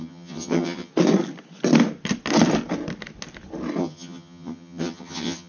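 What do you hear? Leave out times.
Lego bricks clicking and rattling as they are pressed together and handled: an irregular run of small sharp clicks.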